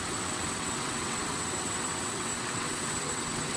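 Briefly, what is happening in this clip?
Small DIY quadcopter's electric motors and propellers whirring as it hovers just above the ground under sonar altitude hold, the motor pitch wavering up and down as the flight controller keeps adjusting the motor speed.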